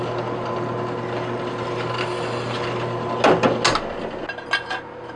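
Drill press motor running with a steady hum. About three seconds in, two sharp clicks of metal tools on the workpiece are followed by a few lighter clicks, and the hum then drops away.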